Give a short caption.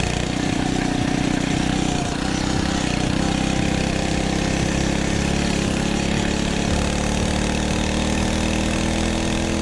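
Phatmoto Rover's 79cc four-stroke single-cylinder engine running steadily while the bike is ridden.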